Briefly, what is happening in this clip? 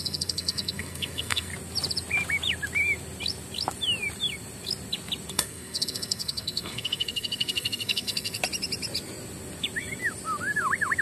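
Forest birds calling throughout: many short chirps, whistled sweeps and quick trills from several birds, over a steady high-pitched insect drone. A few sharp clicks cut in.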